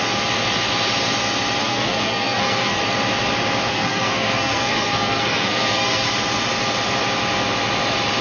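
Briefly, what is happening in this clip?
Steady turbine whine over a constant rushing noise, as of the auxiliary power unit running on a parked Boeing 737. It holds several steady whining tones, one of them very high, without change throughout.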